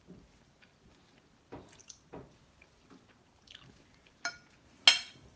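Soft mouth sounds of eating spaghetti: slurping and chewing noodles. About four and a half seconds in come two sharp clinks of a metal fork against the plate, the second louder and ringing briefly.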